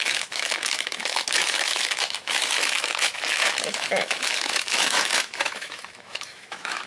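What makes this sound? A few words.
plastic bag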